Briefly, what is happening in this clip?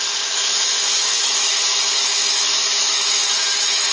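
CNC router spindle running steadily as a V-bit engraves film-faced plywood about 1 mm deep, together with the vacuum table's pump holding the board down. It is a constant, even machine noise: a steady hum-like tone under a strong high hiss, with no pauses or changes.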